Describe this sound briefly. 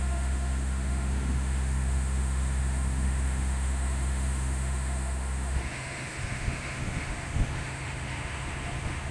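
Bunker vessel's marine diesel engine running steadily under way, a deep hum with the rush of its propeller wash churning the water.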